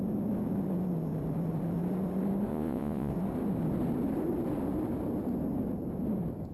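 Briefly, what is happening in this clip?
Wind rushing steadily over the microphone of a handheld camera in tandem paraglider flight, with a low tone that wavers slowly up and down.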